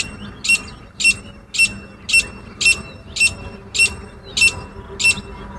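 Female grey francolin calling: a run of ten short, sharp, high notes at an even pace of about two a second.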